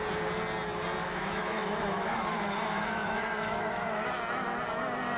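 Motorboat engine running steadily, its pitch wavering slightly.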